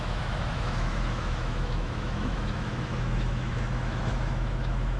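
Kenworth semi-truck's diesel engine running at low speed, heard from inside the cab as a steady low hum.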